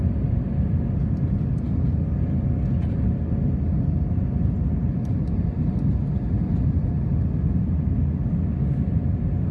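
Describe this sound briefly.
Airliner cabin noise during the climb after takeoff: the jet engines and rushing air make a loud, steady roar, with a faint steady whine above it.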